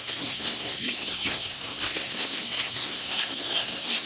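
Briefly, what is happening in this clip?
Tomato-onion masala with freshly added ground spices frying in oil in a steel karahi: a steady sizzle with small crackles, and a steel ladle stirring through it against the pan.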